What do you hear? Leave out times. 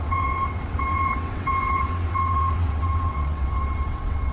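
Diesel engine of a front-end loader revving up and down as it loads salt into a snow plow dump truck.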